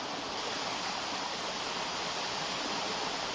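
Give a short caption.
Waterfall cascading down rocks and over boulders into a rocky stream: a steady, unbroken rush of water.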